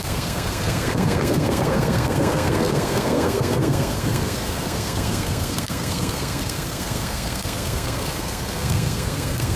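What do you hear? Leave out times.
Steady rain with two rolls of thunder.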